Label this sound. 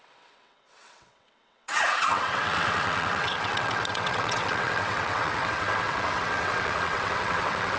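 motorcycle engine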